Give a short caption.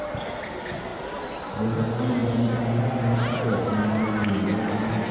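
A 3x3 basketball game in play: the ball bouncing on the hard court and players' sneakers squeaking, over voices of players and onlookers.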